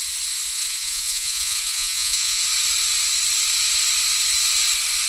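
A steady, even high hiss, slowly growing louder, with no tone or rhythm in it.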